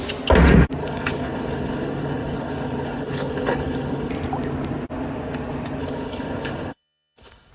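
A short, loud noise less than a second in, then a quiet steady hum with faint small ticks and splashes as a gloved hand works rusty steel parts in a tray of Deox C rust-removal bath. The sound cuts out about a second before the end.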